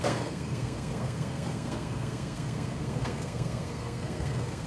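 Steady low machine hum, with a sharp knock about a quarter of a second in and a few lighter taps as a tailor's electric iron is pressed dry, without steam, onto the mink coat's paper-backed edge and then lifted.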